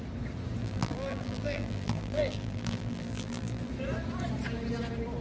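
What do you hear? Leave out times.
A basketball bouncing now and then on a hard outdoor court, with players' voices calling out across the court over a steady low hum.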